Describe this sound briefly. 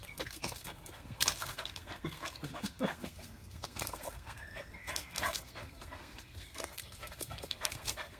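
A dog panting hard while it jumps up against a tree trunk, with scattered short clicks and scrapes throughout.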